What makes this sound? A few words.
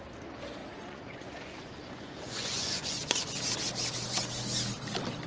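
wind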